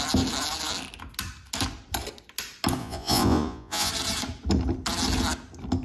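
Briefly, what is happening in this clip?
Cordless impact driver spinning chainsaw cylinder bolts in short bursts, running them in only lightly and backing them off, with clicks of the bit on the bolt heads.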